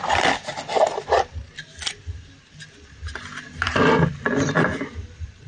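Cardboard packaging and plastic wrap being handled as a boxed smart light switch is slid out of its box: a few short scrapes and rustles, the longest about three and a half seconds in.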